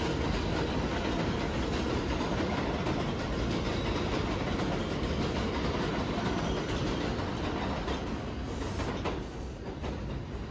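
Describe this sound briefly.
New York City Subway A train running past on elevated tracks, with a steady rumble and wheel clatter.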